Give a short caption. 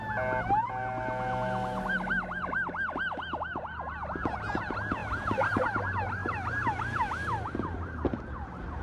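Emergency vehicle sirens from a fire engine and an ambulance driving past, with engine and road noise underneath.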